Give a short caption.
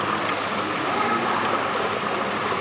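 Steady rush of running water in an indoor seawater fishing pond.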